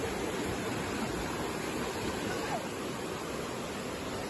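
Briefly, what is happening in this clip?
A waterfall and the cascades below it: water rushing steadily over boulders in an unbroken wash of noise.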